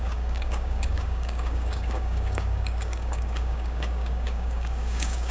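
Low steady hum with a few faint, scattered small clicks.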